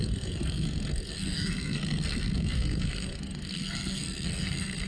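Wind buffeting the microphone outdoors, a low irregular rumble.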